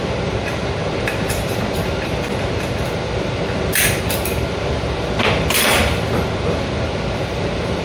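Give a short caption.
Metal hand tools clinking as they are handled and set down in a metal lathe's chip tray.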